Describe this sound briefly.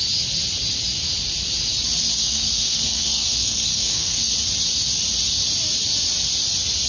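Chorus of many cicadas singing together: a dense, steady high-pitched buzz with a fine pulsing texture.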